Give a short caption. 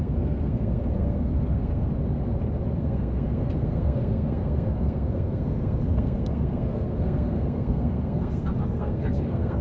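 Steady drone of a coach travelling at motorway speed, heard from inside the passenger cabin: engine and tyre noise at an even level.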